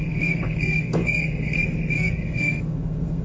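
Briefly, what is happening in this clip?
A steady low hum.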